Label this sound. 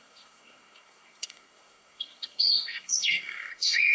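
bulbul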